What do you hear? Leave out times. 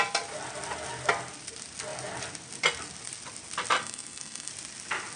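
Fried rice sizzling in a nonstick pan.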